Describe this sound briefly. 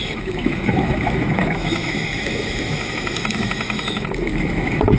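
Muffled underwater rumble and hiss heard through a submerged camera.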